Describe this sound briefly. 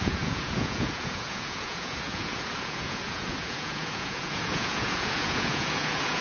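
Heavy tropical downpour with floodwater running through a street, a dense steady hiss.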